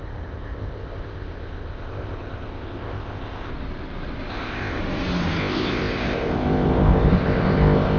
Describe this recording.
At the convenience store entrance, Traffic sound, Late night street, The plane flew through, Binaural recordings, Sony PCM D100+ Soundman OKM II